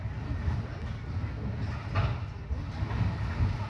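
Low, steady rumble of a slow-moving train heard from on board, with a single sharp clank about two seconds in.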